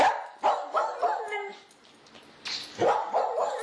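A dog barking in quick runs of short barks, with a pause of about a second in the middle.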